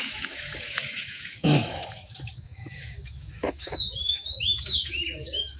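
A single knock, then a quick run of short, high chirps, each falling in pitch, in the second half.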